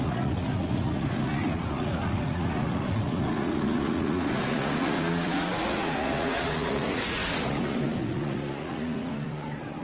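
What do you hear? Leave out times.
Two drag race cars' engines running loud at the starting line.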